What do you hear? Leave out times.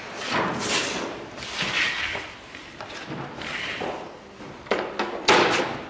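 Paper and a long straightedge handled on a wooden board: several scraping, rustling swishes.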